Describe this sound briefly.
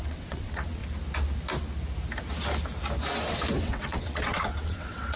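Scattered light clicks and taps of multimeter test probes and leads being handled and touched onto the terminals of a circuit trainer board.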